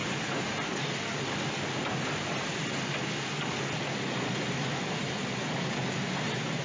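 Steady mechanical running noise of an automated syringe production line, with a low hum and a few faint ticks.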